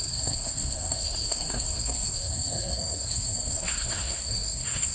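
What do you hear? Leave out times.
Outdoor ambience.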